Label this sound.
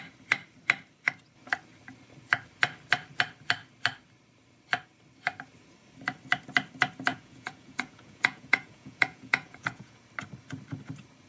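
knife chopping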